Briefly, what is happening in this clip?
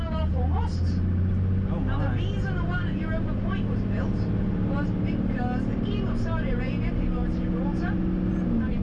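Minibus engine and road noise heard from inside the cabin: a steady low rumble.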